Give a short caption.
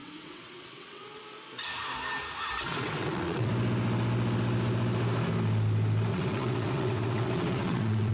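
A freshly built LS V8 on an engine run stand starting for the first time.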